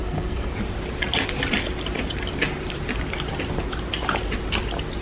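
Close-up chewing of a mouthful of salad: faint, soft crunches and wet mouth clicks at irregular intervals.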